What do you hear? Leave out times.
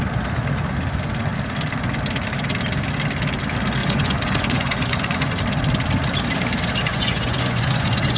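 BVP-1 (BMP-1) infantry fighting vehicle's diesel engine running with a steady low drone.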